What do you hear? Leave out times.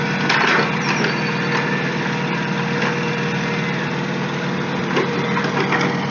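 Micro excavator's small diesel engine running steadily, with a few knocks and scrapes from the bucket digging into soil.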